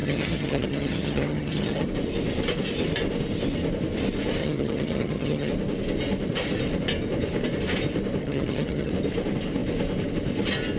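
Cab noise of LNER K4 steam locomotive No. 61994, a Gresley three-cylinder 2-6-0, running on the climb: a loud, steady rush of the working engine, with irregular sharp clicks and rail clatter over it.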